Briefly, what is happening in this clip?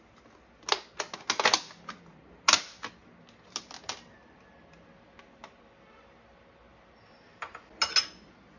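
Plastic food containers being handled and their lids worked, with a metal spoon tapping and scraping against them and a ceramic bowl as cut fruit is scooped out.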